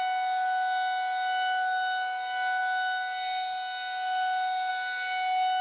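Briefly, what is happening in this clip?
Federal Signal 2001-SRNB rotating electromechanical tornado siren sounding a steady, unwavering tone during a siren test. The level swells and fades as the horn turns.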